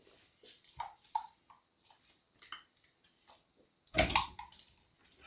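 Small scattered clicks and rustles of hands handling a paper towel and objects on a wooden workbench, with a louder knock and rustle about three and a half seconds in.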